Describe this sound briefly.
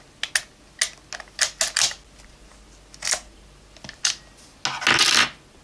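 Irregular mechanical clicks and rattles from a Mercedes W140 ignition lock assembly and its key, worked by hand with the key being turned and the interlock operated in place of the transmission cable to release the key.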